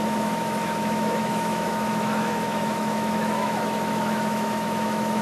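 A steady machine-like drone with a constant low hum and a thin steady tone above it, with faint voices now and then.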